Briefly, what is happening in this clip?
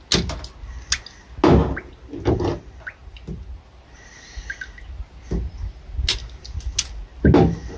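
Irregular clicks and knocks from hands handling wires, crimp connectors and hand tools on a fibreglass boat deck.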